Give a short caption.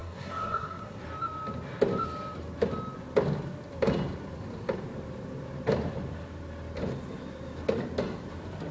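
Front-loader garbage truck's diesel engine running.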